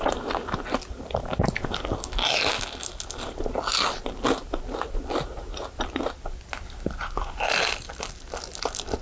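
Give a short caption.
Bites into a crisp croissant waffle (croffle), its crust crunching and crackling, with chewing in between; a few crunches stand out louder than the rest.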